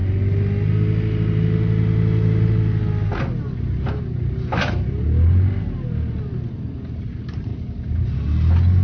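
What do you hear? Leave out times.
Small wheel loader's engine running and revving up and down again and again as it works a pile of rice-husk compost.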